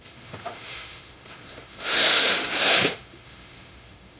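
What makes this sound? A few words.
curtain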